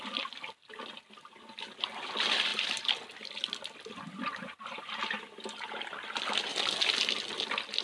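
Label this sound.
water splashing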